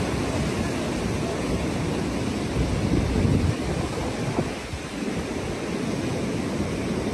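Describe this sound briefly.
Heavy rain and rushing floodwater.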